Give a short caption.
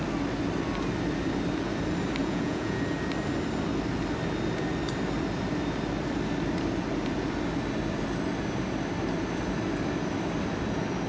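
Cabin noise inside an AirAsia Airbus A320 on final approach: a steady, loud rush of airflow and jet engine noise.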